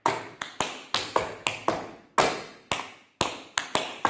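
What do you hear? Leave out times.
Tap shoes' metal taps striking a wooden floor in quick rhythmic clusters of sharp clicks with short gaps between them. This is a tap combination of flaps and ball changes moving forward.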